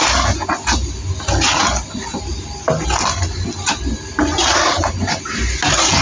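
A spatula stirring and scraping thick ground chili paste in a metal pan, a wet swish with each stroke, with two sharp clicks of the spatula against the pan, about two and a half and five and a half seconds in.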